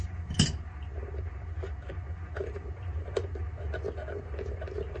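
Small clicks and light scraping as the metal retaining ring around the clock's rear switch is turned loose, with two sharper clicks in the first second and lighter clicks after.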